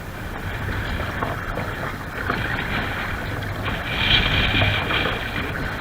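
Choppy lake water slapping and splashing against a paddled kayak, heard close from deck level, with wind rumbling on the microphone. A wave surges over the bow about three and a half seconds in, the loudest moment.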